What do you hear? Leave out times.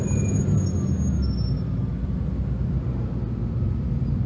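A line of Ford Mustangs and other Ford cars driving slowly past one after another, engines and exhausts running at low speed.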